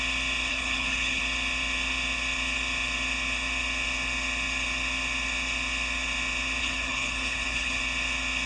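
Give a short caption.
Misting system running steadily: a continuous mechanical hum with hiss as a wide-angle fog nozzle sprays non-stop.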